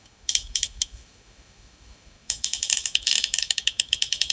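Icon 3/8-inch flex-head ratchet with a fine 90-tooth mechanism, clicking as it is worked by hand: a few scattered clicks in the first second, then from about halfway a quick run of evenly spaced clicks, about nine a second.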